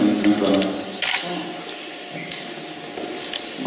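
A single camera shutter click, a quick double snap, about a second in, after the last words of a voice through the microphone.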